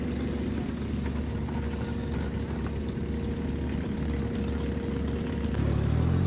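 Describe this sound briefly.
Off-road dune buggy engines idling steadily.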